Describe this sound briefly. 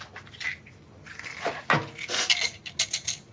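Kitchen things handled on a counter by the sink.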